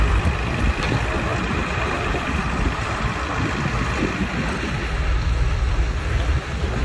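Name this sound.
heavy machinery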